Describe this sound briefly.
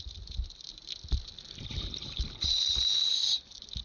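Underwater sound of a scuba diver.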